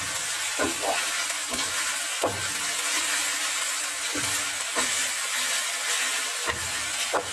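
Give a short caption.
Chopped shallots, garlic, red chilli and spring onion sizzling in hot oil in a pan, with a steady hiss. They are being sautéed until fragrant.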